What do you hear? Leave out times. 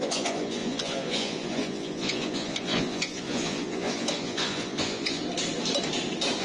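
A metal spoon clinking and scraping against a plate of rice as someone eats, in irregular sharp clicks over steady background noise.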